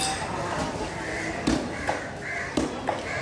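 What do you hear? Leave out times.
Large knife chopping through yellowfin tuna meat onto a wooden cutting block.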